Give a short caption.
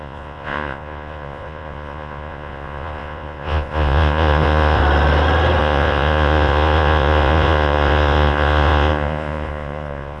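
Belarus 510 tractor's diesel engine under heavy load, straining to pull a loaded sugarcane trolley.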